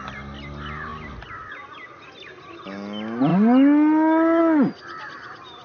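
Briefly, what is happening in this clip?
Cows mooing.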